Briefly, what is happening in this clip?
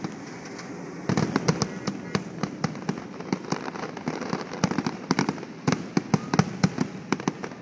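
Fireworks display going off.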